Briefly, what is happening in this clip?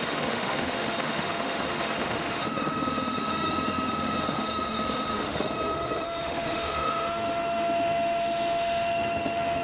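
A UH-1Y Venom helicopter's turbine engines and rotor running steadily in flight, with a constant high turbine whine over the rotor noise.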